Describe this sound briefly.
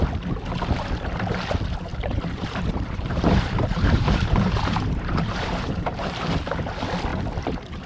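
Sea kayak being paddled through choppy water: the double-bladed paddle dipping and splashing with each stroke and water slapping the hull, under steady wind buffeting the microphone.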